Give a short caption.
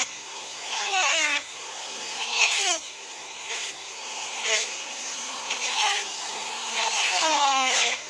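Electric hand wood planer cutting an overgrown draft horse's hoof wall.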